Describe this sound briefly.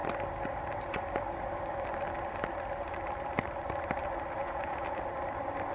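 Rain falling, with many irregular drops ticking on a hard surface close to the microphone, over a steady two-tone drone.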